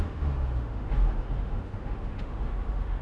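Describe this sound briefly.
Motor vehicle driving on a road, its engine running with a steady low rumble whose pitch rises and falls a few times as it speeds up and slows.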